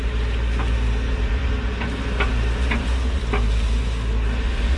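Hyundai HX145 excavator's diesel engine running steadily under hydraulic load, heard from inside the cab, with a few short knocks as the bucket digs and scoops dirt.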